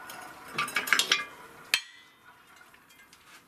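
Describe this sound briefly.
Steel press adapters and a Toyota Camry front suspension control arm clanking against each other and the steel bed of a hydraulic shop press, as the arm is lifted off after its bushing has been pressed out.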